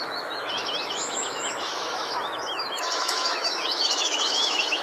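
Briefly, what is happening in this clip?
A chorus of many birds chirping and trilling at once, dense and continuous, over a steady background hiss.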